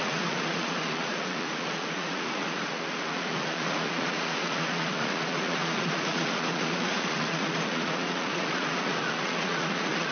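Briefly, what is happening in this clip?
Sea surf washing against a rocky shore, rising and falling in slow swells.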